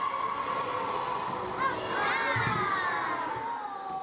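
Children yelling with long, high, drawn-out cries that overlap. In the last two seconds one cry slides down in pitch.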